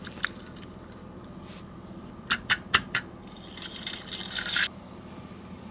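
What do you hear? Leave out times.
Hands handling small diecast toy cars and their cardboard boxes: scattered light taps and clicks.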